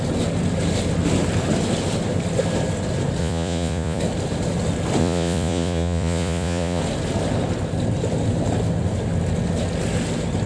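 Steady low hum of a vessel's engine over wind buffeting the microphone and the wash of harbour water.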